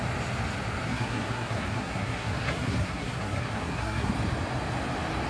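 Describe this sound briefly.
Steady roadside traffic noise from a busy main road.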